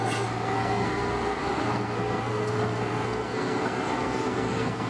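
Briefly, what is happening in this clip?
Keihan 2600 series electric train running, heard from inside the passenger car: a steady rumble under a motor whine that rises slowly in pitch as the train picks up speed.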